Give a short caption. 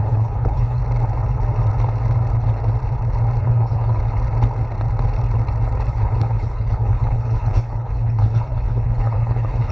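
Steady low rumble of wind buffeting and road vibration picked up by a handlebar-mounted GoPro Hero 4 on a bicycle rolling over brick pavers.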